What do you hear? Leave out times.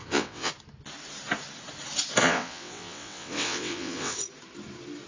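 Cardboard packaging and a plastic tool case being handled and opened, with irregular clicks, knocks and the clatter of metal tools inside the case.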